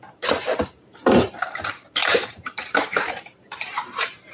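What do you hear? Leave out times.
Cardboard trading-card mini box being handled and torn open and its foil-wrapped card packs pulled out.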